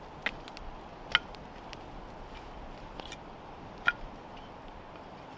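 Small wood campfire crackling, with several sharp pops over a steady low hiss.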